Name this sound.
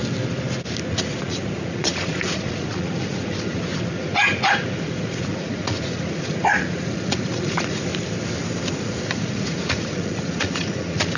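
dog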